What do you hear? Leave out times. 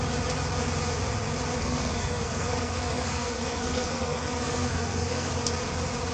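Euglossa orchid bee buzzing in flight: a steady, low wingbeat hum with many overtones.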